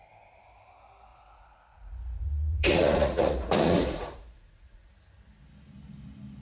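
A faint rising tone, then a low rumble swells and breaks into three loud bangs in little more than a second, like a door slamming or heavy knocking, which die away quickly.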